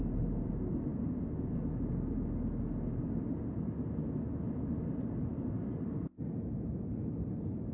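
Steady cabin noise of an Airbus A320-family jet airliner in flight: the engines and rushing air heard from a window seat. It cuts out for an instant about two-thirds of the way through, then carries on the same.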